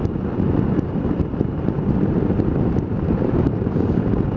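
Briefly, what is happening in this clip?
Triumph motorcycle engine running steadily at cruising speed, mixed with wind rushing over the microphone.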